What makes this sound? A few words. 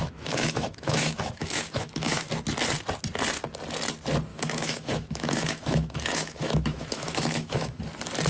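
slime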